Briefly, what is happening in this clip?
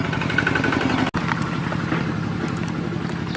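A small engine running steadily.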